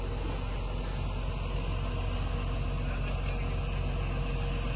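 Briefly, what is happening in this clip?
A vehicle engine running steadily.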